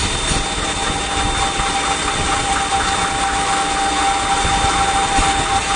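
CNC lathe turning a metal bar under flood coolant: a steady hiss of coolant spray over the machine's running noise, with a steady high whine.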